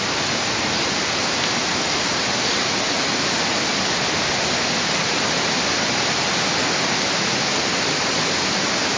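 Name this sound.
waterfall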